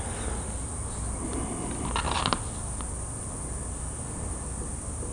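Clear PVC hinge tape being peeled back up off a foam wing and repositioned, with one short crackling rustle a little after two seconds in and a few faint ticks, over a steady high-pitched background hiss.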